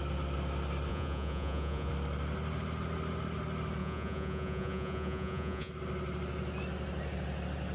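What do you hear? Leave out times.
Dump truck's diesel engine running steadily while its hydraulic hoist raises the loaded bed to tip out soil.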